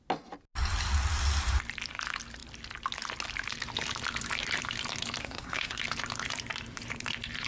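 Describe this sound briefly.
Crisp crackling and clicking as a thick chocolate and chopped-nut coating is worked over a waffle-cone shell.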